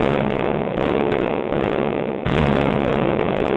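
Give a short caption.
Mascletà firecrackers going off.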